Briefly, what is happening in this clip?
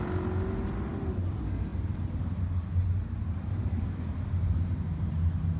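Car engines running in street traffic: a steady low rumble.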